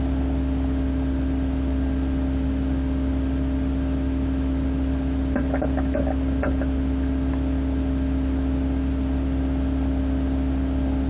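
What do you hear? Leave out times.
Steady low hum of reef aquarium equipment.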